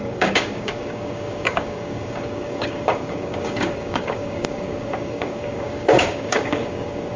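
A few scattered short clicks and taps, the loudest about five and a half seconds in, over a faint steady hum.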